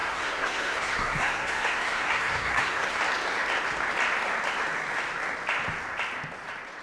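Audience applauding steadily, a dense patter of many hands clapping, dying away near the end.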